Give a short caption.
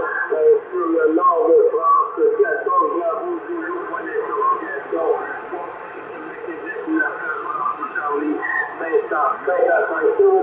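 CB radio receiver on 27.625 MHz giving out steady static hiss.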